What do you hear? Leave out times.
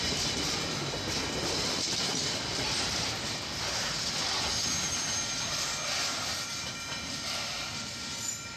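KiwiRail freight train of container flat wagons rolling past close by, wheels clattering over the rail joints.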